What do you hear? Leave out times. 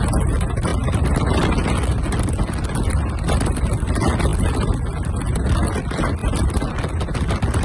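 Steady rush of road and wind noise from a car travelling at highway speed.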